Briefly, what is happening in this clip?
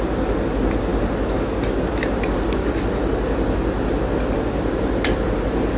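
Irregular small clicks and taps of hard styrene plastic model-kit parts being handled and pressed together in a dry fit, over a steady background hum and hiss.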